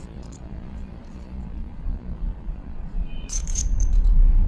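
Handling noise from taking apart a small Mini Maglite torch: a few light, sharp clicks of small metal parts and a screwdriver being picked up, about three and a half seconds in. Under them is a low rumble that swells near the end.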